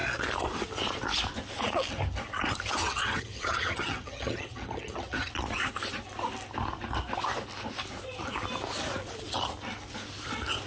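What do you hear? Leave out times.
French bulldog growling in short, irregular bursts while play-biting a person's hand.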